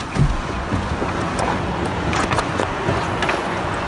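Car engine idling with a steady low hum, a few light clicks and knocks over it.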